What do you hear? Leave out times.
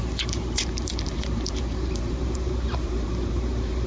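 Newborn Yorkshire terrier puppies nursing.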